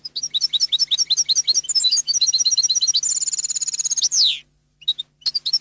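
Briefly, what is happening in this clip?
European goldfinch singing.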